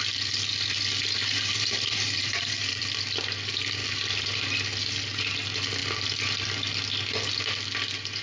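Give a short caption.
Whole boiled eggs sizzling in hot oil in an aluminium pressure cooker.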